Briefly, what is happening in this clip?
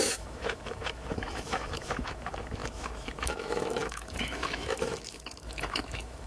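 Close-miked eating of carbonara Buldak stir-fried noodles.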